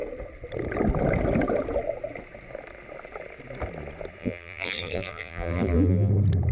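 Water sloshing and gurgling around a GoPro held underwater, muffled, with surges as the camera moves, then breaking the surface near the end with a low hum.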